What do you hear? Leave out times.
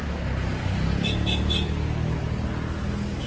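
A motor vehicle passing close by on the road: its engine and tyre rumble swells.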